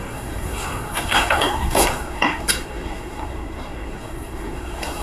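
Light plastic clicks and clacks, a quick cluster of about half a dozen starting about a second in, from the toys on a baby activity jumper's tray being handled.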